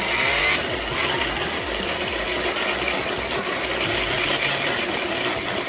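Countertop blender motor running steadily under load, churning a thick liquid mixture.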